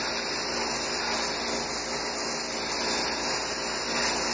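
Airbrush spraying paint in a steady hiss, shading a fin on a largemouth bass skin mount.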